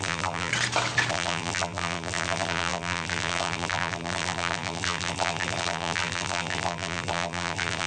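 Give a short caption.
Battery-powered Cat's Meow cat toy running: the wand moves around under its nylon skirt with a continuous irregular crackly rustling and scratching over a steady low motor hum.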